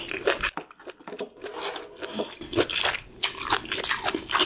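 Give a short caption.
Close-miked eating: steady chewing and biting with crisp crunches, packed with small wet clicks.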